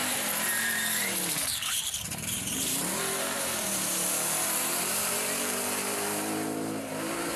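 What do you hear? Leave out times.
Holden VH Commodore V8 held at high revs in a burnout, rear tyres spinning with a steady hiss.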